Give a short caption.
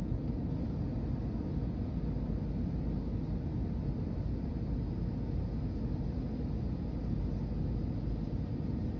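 Steady low roar inside the cabin of an Airbus A319-100 on final approach, heard from a window seat beside the wing: jet engine and airflow noise.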